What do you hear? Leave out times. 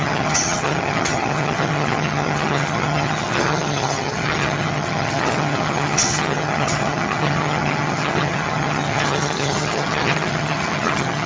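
Mawag F2-1 combi slitter with automatic sheet feeder running, guillotining and roller-slitting metal sheets.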